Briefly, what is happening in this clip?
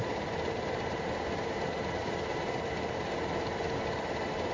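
Loud, steady aircraft engine noise with a few whining tones over a rushing roar.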